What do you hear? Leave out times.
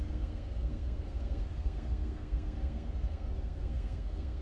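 River towboat's diesel engines running steadily: a deep, even low rumble with faint steady hum tones above it.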